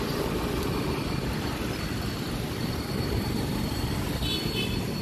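Steady rumbling noise of a motorcycle ride through slow city traffic: the bike's engine, road noise and surrounding vehicles blended together.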